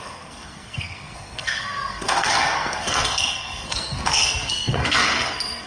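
Squash ball being struck by rackets and hitting the court walls during a rally, a sharp knock roughly every second, mixed with the squeak of players' shoes on the court floor.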